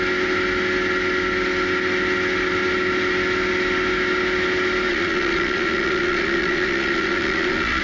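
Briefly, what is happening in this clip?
A solid carbide end mill in the driven tool unit of a CLX 350 CNC lathe, milling a tool-steel workpiece under coolant. A steady machine whir carries a humming tone that comes in three stretches and drops out between them.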